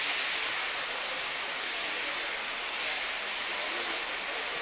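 Vintage metre-gauge steam locomotives working a train up a steep grade, with a steady hiss of escaping steam.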